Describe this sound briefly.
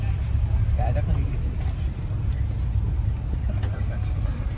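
Steady low rumble of a moving vehicle, with faint voices now and then.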